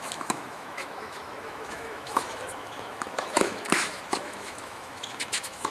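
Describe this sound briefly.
Tennis rally on a hard court.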